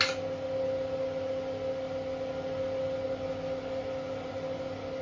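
Steady low hum at two pitches over a faint hiss, with a few sharp clicks right at the start.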